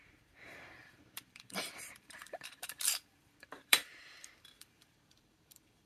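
Clear plastic fountain pen being tapped and handled over a paper journal to spatter ink: a run of light clicks and taps, the sharpest about three and a half seconds in, after a soft scuffing of hand on paper.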